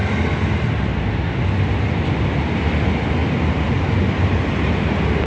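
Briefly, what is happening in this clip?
Steady city road traffic.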